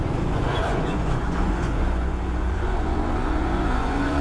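Motorcycle engine running under a heavy wind rumble, then revving up with a rising pitch over the last second and a half.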